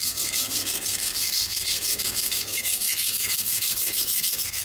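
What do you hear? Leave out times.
Wet abrasive pad rubbing over a freshly painted steel dagger scabbard in quick back-and-forth strokes.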